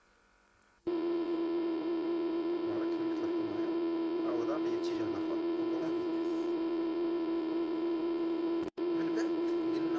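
Simulated three-phase motor hum from circuit-simulation software. It goes almost silent for about a second while the timer holds the motor stopped, then a steady, higher-pitched hum starts as the motor restarts in the opposite direction at high speed. The hum cuts out for a split second about eight and a half seconds in.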